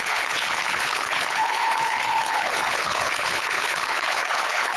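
Audience applauding steadily, with a few long, high held tones of about a second each sounding over the clapping.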